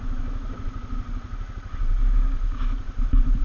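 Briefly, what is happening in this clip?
ATV engine running steadily under throttle.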